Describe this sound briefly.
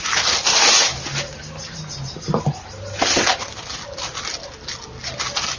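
Plastic bag rustling and crinkling as it is pulled off a boxed subwoofer.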